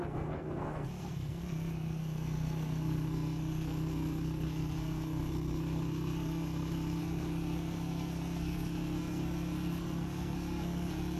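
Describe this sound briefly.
Engine of a moving vehicle running at a steady speed, heard from inside it, with road and wind noise.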